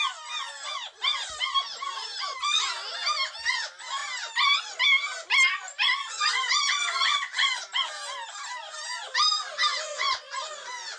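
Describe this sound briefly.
A litter of beagle puppies whining and yelping together: many high-pitched cries overlapping without a break.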